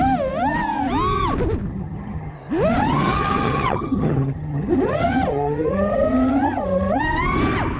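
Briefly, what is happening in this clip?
FPV quadcopter's electric motors whining.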